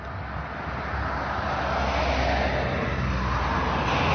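Medium-duty cab-over box truck approaching along a highway, its tyre and engine noise steadily growing louder as it nears.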